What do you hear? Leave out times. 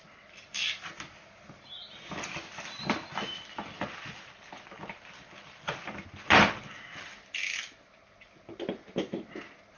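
Plastic bag of ion-exchange resin crinkling and rustling as it is opened and handled, with a few sharp clicks.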